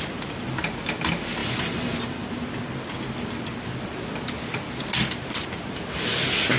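Small plastic clicks and rattles from Lego Technic parts as fingers work the model truck's cab. There is one sharp, loud click about five seconds in, and a short rustle ending in a click near the end.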